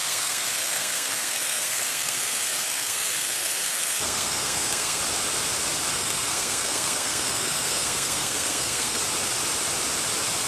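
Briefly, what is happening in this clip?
Black Linn Falls pouring over a rock ledge into a pool: a steady rush of falling water.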